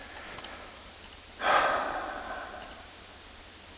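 A person sighing: one long breathy exhale into a close microphone starting about one and a half seconds in, with a few faint mouse clicks.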